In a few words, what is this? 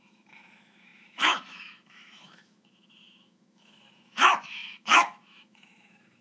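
dog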